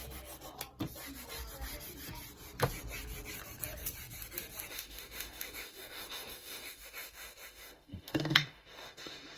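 Fingers rubbing a plastic transfer mask sheet down onto printed transfer paper, a faint, continuous dry rubbing that burnishes the mask so the printed image sticks to it. A little after seven and a half seconds in, a short, louder rustle as the sheet is lifted off the desk.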